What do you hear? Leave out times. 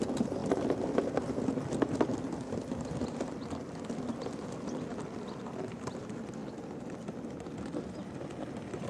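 Gauge 1 live-steam model locomotive and its coaches running along garden track.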